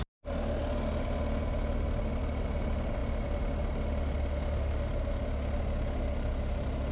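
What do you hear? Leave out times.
BMW R1250GS Adventure's boxer twin running under way, with wind and road noise.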